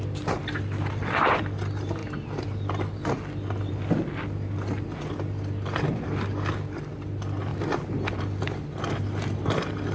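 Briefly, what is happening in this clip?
Steel garden hoe scraping and chopping through soil and weeds, a run of short scrapes and clinks.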